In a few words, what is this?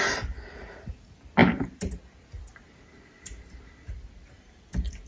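clicks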